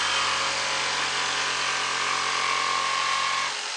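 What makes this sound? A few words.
jigsaw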